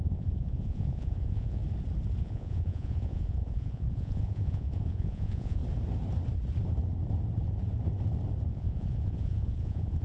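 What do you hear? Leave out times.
Steady low rumble of a ferry underway, with wind buffeting the microphone.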